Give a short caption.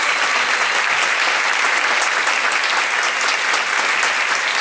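Audience applauding steadily, a dense, even clapping that greets a soloist coming on stage.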